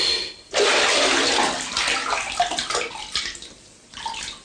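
A man plunging under bathwater in a tub: a sudden splash about a second in, then water sloshing and gurgling, dying away with a few last small splashes near the end.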